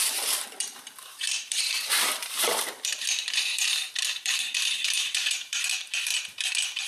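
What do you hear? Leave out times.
Small metal tub-drain parts clinking and clicking as they are handled.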